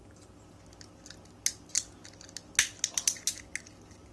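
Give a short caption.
Crab shells being cracked and picked apart by hand: a run of sharp snaps and clicks.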